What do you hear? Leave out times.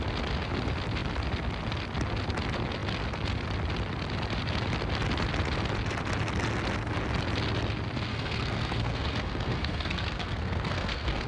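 Harley-Davidson Dyna Super Glide Custom's S&S 107 cubic-inch V-twin, breathing through a Vance & Hines 2-into-1 exhaust, running steadily under way, with wind rushing over the microphone.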